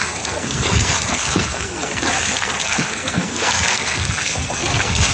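Water lapping and splashing against a small boat's hull as it moves through calm backwater, with wind buffeting the microphone in irregular low gusts.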